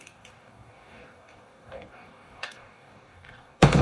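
Beyblade spinning top running in a plastic stadium, a faint whir with a few light ticks scattered through it. Near the end comes a short, loud rustling thump, the loudest sound here, from the camera or stadium being handled.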